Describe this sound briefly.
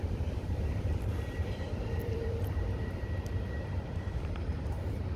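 Double-stack intermodal freight cars rolling past on the rails, a steady low rumble of wheels and cars.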